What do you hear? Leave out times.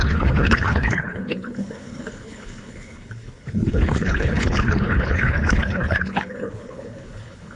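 Scuba diver breathing through an open-circuit regulator underwater: a quieter hissing inhale alternates with a loud, low rush of exhaled bubbles.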